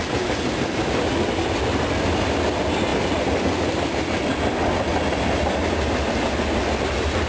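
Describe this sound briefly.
Freight train of tank cars and covered hoppers rolling past, its steel wheels making a steady, unbroken noise on the rails.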